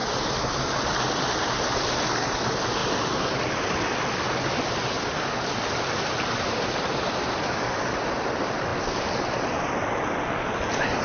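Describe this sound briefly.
Water gushing steadily from a culvert outfall pipe into a canal, an even rushing that does not let up. A few faint knocks sound now and then over it.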